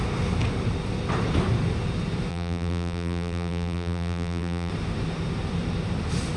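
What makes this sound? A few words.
metro train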